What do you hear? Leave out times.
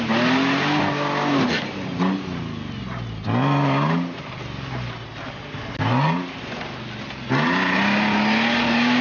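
Nissan Patrol 4WD engine working under load up a steep rock climb. It revs in several short rising and falling bursts.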